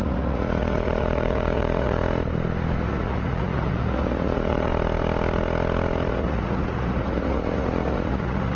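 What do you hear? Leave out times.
Bajaj Dominar 400's single-cylinder engine running through an Akrapovic-style slip-on muffler, with the catalytic converter replaced by a resonator, cruising steadily at highway speed.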